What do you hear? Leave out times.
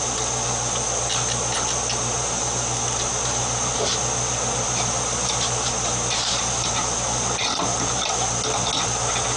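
A steady machine-like hum with a thin high steady tone.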